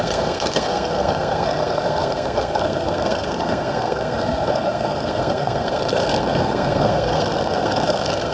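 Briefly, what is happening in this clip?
Steady hum of an idling vehicle engine.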